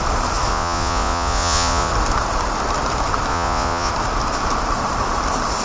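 Steady heavy rain falling on a wet street, an even hiss with no pauses.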